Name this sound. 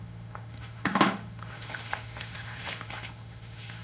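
paper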